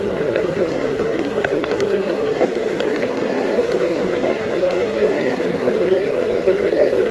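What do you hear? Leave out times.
Bicycle rolling along an asphalt street: a steady rushing noise of tyres and wind.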